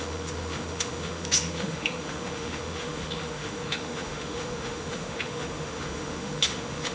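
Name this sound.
eating corn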